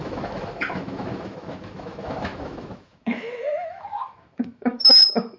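African grey parrot scuffling and flapping for about three seconds, then giving a rising squawk followed by a quick run of short clipped calls, with a piercing high whistle about five seconds in.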